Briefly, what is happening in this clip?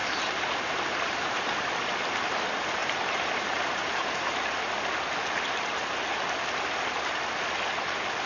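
Stream water flowing steadily over rocks, an even rushing wash with no breaks.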